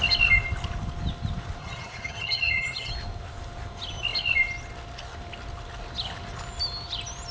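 A large flock of blackbirds at a feeder, calling over and over: short gliding phrases about a second, two and a half and four and a half seconds in, then thin high whistles near the end, over a low steady rumble.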